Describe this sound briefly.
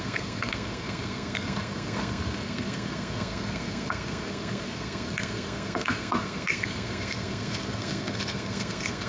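Metal hand tools clinking and rattling as they are picked through in a steel toolbox drawer: irregular small clicks with a few louder clanks, over a faint steady hum.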